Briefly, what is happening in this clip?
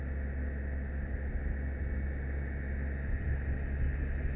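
Fire truck's engine and aerial ladder hydraulics running steadily as the ladder rotates, a low drone with a steady higher whine.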